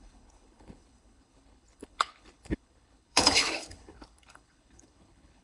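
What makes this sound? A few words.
spatula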